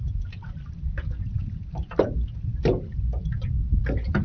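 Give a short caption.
Small waves slapping and lapping irregularly against the side of a small fishing boat, with a steady low wind rumble on the microphone.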